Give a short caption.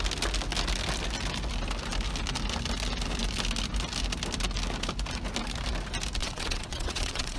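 Heavy rain beating on a moving car's windshield and roof, a dense steady patter over the low rumble of the car on the wet road.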